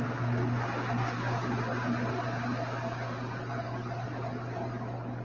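Room heater that has just switched on, its fan blowing a steady rushing noise.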